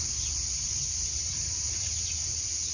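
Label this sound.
insects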